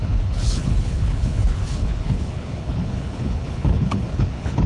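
Vehicle engine running, heard from inside the cab: a steady low rumble with a few knocks, the loudest about three and a half seconds in.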